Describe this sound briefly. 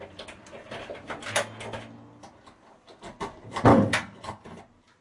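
Key being worked in the front-door lock: scattered clicks, rattles and knocks from the lock and door.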